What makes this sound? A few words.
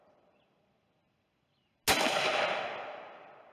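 rifle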